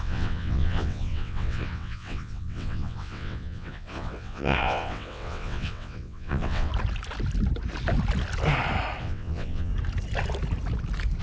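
Wind rumbling on the microphone over open water, with two short splashes, about four and a half and eight and a half seconds in, from a hooked redfish thrashing at the surface beside the kayak.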